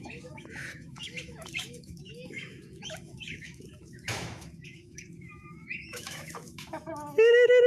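Chickens and young Muscovy ducks feeding together, with scattered short soft calls and pecking and scuffling sounds, and a brief wing flap about halfway. Near the end one bird gives a single loud, short call, the loudest sound.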